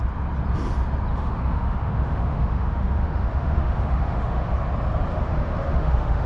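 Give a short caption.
Steady outdoor background rumble, heaviest in the deep bass, with no voice over it.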